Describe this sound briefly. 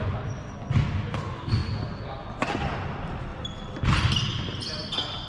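Badminton doubles rally on a wooden sports-hall floor: repeated sharp racket hits on the shuttlecock, thudding footsteps and short high squeaks of court shoes on the boards, ringing in a large hall.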